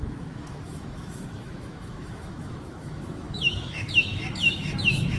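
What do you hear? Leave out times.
Distant jet airliner climbing away, a steady low rumble.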